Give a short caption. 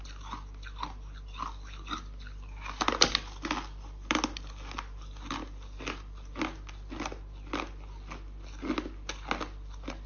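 Close-up chewing and crunching of a chunk of soft, frosty ice.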